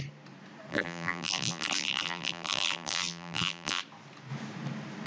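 Computer keyboard keys being typed, about a dozen quick, sharp clicks between about one and four seconds in, over a faint low hum.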